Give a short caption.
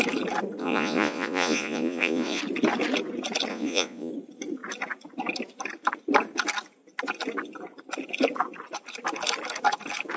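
Bicycle tyres rolling over a dirt and gravel trail, a continuous crunching and rattling with a few brief lulls.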